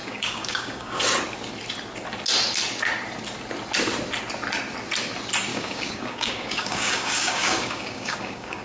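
Two people chewing and slurping mouthfuls of braised pork belly, sauerkraut and rice: wet chewing with many short smacks and sharp clicks, the loudest a single click a little under two and a half seconds in.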